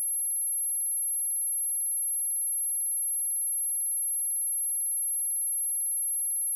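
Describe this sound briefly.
A steady, high-pitched pure sine-wave test tone at 11,082 Hz, with no change in pitch or loudness.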